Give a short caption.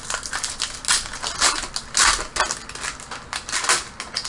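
Wrapper of a 2016-17 SPX hockey card pack crinkling and tearing as it is opened, with irregular sharp crackles, and the cards sliding against each other as they are taken out and handled.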